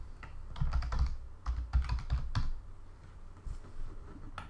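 Typing on a computer keyboard: a quick run of keystrokes spelling out a word, starting about a second in and lasting about two seconds, with a few more clicks near the end.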